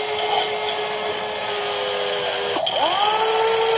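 Electric motors and gear drives of a WLtoys 16800 RC metal excavator whining as the model works. One steady whine cuts off abruptly near three seconds in, and at once another starts, rising quickly in pitch and then holding steady while the upper body swings round.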